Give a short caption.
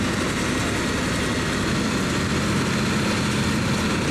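Tractor engines and a trailed forage harvester working together, a steady drone of engine and machinery as grass is chopped for silage.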